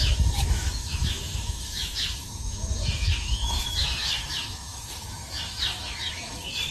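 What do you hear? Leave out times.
Small songbirds chirping and singing on and off, with short whistled notes.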